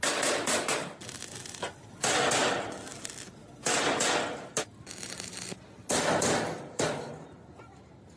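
Hammer blows on a steel floor sheet, in about four groups of two or three strikes, each ringing briefly, as the sheet is struck at its stick-welded tacks.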